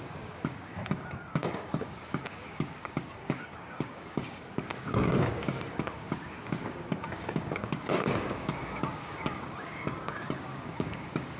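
Fireworks display: a quick, steady run of sharp pops, several a second, broken by louder bangs about one and a half, five, and eight seconds in.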